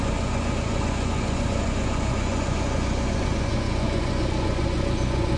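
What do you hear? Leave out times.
Car engine idling steadily, heard close at the exhaust tailpipe.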